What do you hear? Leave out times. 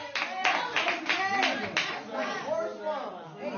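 A congregation clapping hands rapidly while several voices call out over it.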